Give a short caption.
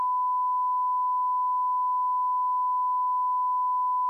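Steady 1 kHz sine-wave test tone, one unbroken pitch at a constant level: the audio line-up tone that goes with a television test card.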